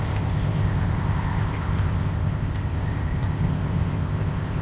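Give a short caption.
Diesel engine of a 1986 Ford LTL 9000 truck running under way, heard inside the cab, a deep steady drone.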